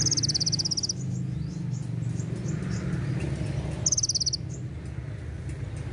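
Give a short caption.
Purple-throated sunbird (kolibri ninja) singing short, high, rapid buzzy trills.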